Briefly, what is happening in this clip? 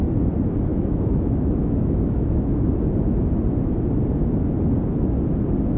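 A steady, unbroken low rumbling noise with no rhythm or events: a calming background noise track laid over the video.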